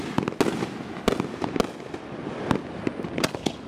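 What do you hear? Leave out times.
Dominator GOAT 5-inch reloadable aerial shells launching and bursting: an irregular run of sharp bangs and pops.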